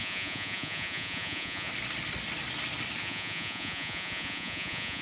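Clarified butter sizzling steadily in a nonstick frying pan, with garlic and ginger paste frying in it.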